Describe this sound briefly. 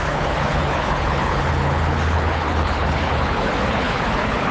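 Road traffic on a multi-lane road: a steady rumble of car engines and tyres that swells now and then as vehicles pass.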